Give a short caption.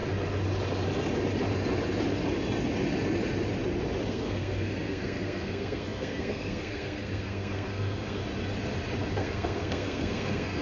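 Freight cars (covered hoppers, tank cars and boxcars) rolling past, with a steady rumble of steel wheels on the rails and the clickety-clack of wheels over rail joints.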